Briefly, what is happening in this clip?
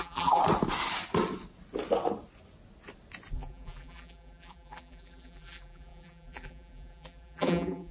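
Hands working glossy slime: short sticky, crackly, tearing sounds as it is pressed, stretched and pulled apart.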